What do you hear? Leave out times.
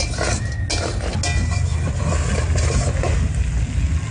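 Metal spatula stirring crab pieces frying in oil in a metal kadai, with frequent scrapes and clinks against the pan over a sizzle.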